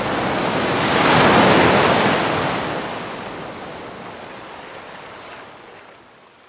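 Ocean waves washing on a shore: a wash of surf that swells to its loudest about one and a half seconds in, then slowly fades out.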